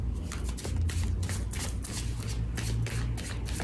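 A deck of tarot cards being shuffled by hand: a faint, continuous run of soft, irregular card clicks, several a second.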